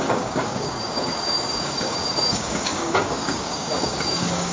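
LMS Stanier Black Five steam locomotive standing with a steady hiss of escaping steam, heard from close alongside, with a thin high whistle-like tone coming and going over it and a few light knocks.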